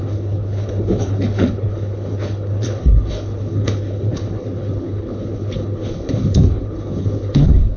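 Hand-tool handling on a 3D printer's hot end: scattered faint clicks, a dull thump about three seconds in, then two sharp metal clicks about a second apart near the end as needle-nose pliers grip the hot end. A steady low hum runs underneath.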